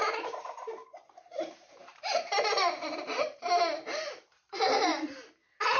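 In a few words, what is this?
child laughter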